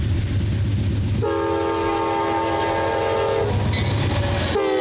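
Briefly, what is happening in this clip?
Amtrak GE Genesis diesel locomotive sounding its multi-chime air horn in the grade-crossing pattern: two long blasts, a short one and another long one, the pitch dropping as the locomotive passes at speed. Under and after the horn the train rumbles past, with the clatter of the passenger cars' wheels.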